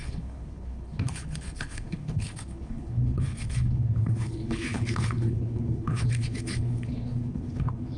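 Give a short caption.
A curved rocking mincer blade chopping garlic cloves on a wooden cutting board: irregular taps of the blade on the board mixed with scraping and soft crunching.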